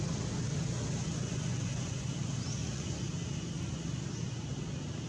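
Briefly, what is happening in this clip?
A steady low rumble with a hiss over it, and a few faint, short, high chirps scattered through it.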